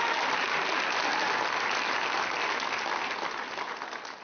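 Audience applauding, with the applause fading out over the last couple of seconds.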